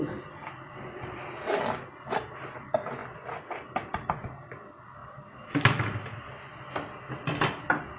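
Kitchen items being handled, including an orange perforated plastic basket: a run of light clicks and knocks about one and a half to four and a half seconds in, then two louder clunks about five and a half and seven and a half seconds in.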